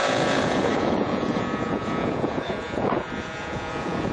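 Engine and propeller of a giant-scale radio-controlled Cessna model droning steadily in flight, growing fainter as it flies off.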